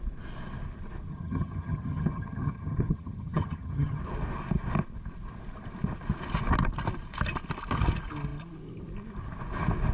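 Wind rumbling on the microphone, with several sharp knocks and scrapes, bunched in the middle, as a landed snakehead and fishing gear are handled in a small boat.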